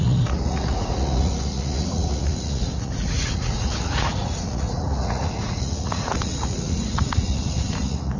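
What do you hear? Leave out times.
Hands rubbing and pressing self-adhesive roof sealing tape down onto an RV roof, with the paper backing rustling and scattered brief scrapes and clicks, over a steady low rumble.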